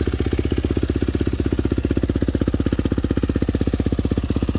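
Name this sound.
dirt bike engine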